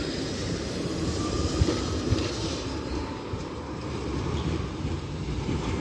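71-623-02 low-floor electric tram running past close by and pulling away: a steady rumble of wheels on rails, with a faint rising whine about two seconds in.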